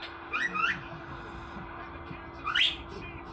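Three short, high, rising whistle-like chirps: two in quick succession about half a second in, and a louder one about two and a half seconds in, over a faint steady hum.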